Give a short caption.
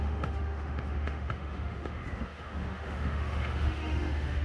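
Road traffic with motor scooters passing, over a steady low rumble.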